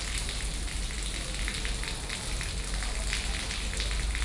Yilan Station, Yilan City - In the station platform
In the station platform, Rainwater
Sony PCM D50+ Soundman OKM II